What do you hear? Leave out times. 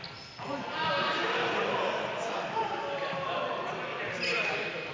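A ball bouncing again and again on the hard floor of a large, echoing sports hall, with several people's voices talking and calling over it.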